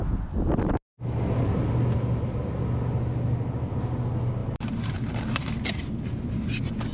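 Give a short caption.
Steady low hum of a refrigerated grocery aisle.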